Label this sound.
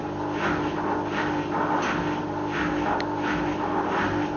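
drain pump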